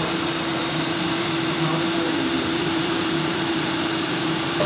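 CNC machine running: a steady whirring noise with a constant hum-like tone.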